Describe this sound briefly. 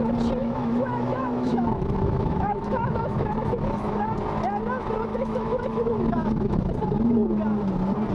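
Peugeot 106 N2 rally car's four-cylinder engine heard from inside the cabin, held at high revs at full throttle, with the revs dropping and climbing again several times for gear changes and braking into corners.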